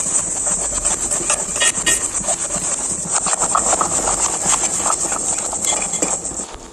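Steel spoon knocking and scraping against a steel pot while stirring thick dal, in an irregular run of clinks and taps over a steady high hiss. The stirring dies away near the end.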